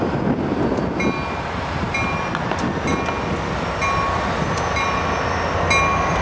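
Railroad grade-crossing bell dinging a little faster than once a second, starting about a second in, as CSX diesel locomotives roll past with a low engine rumble underneath.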